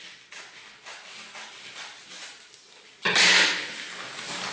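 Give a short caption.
Scissors snipping through upholstery fabric: a long run of faint, irregular snips.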